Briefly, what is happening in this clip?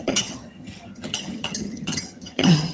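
Wooden rolling pin rolling out dough on a stone countertop, with irregular sharp clicks and knocks as the pin and hand meet the stone.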